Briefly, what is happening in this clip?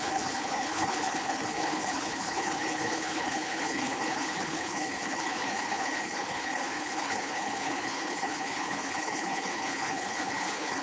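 Mallory countertop blender running at a steady speed, mixing a liquid corn cake batter: a loud, even motor whine with a steady tone over a rushing noise.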